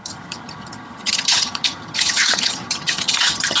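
Wrapper of a Prizm Fast Break trading-card pack crinkling and crackling as it is torn open, a rapid run of crackles starting about a second in.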